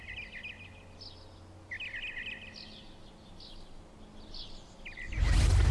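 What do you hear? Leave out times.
Birds chirping in short repeated trills over a low steady rumble.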